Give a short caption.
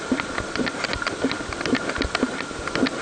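Fast, irregular ticking and rattling that runs on without a break, over a faint steady high whine.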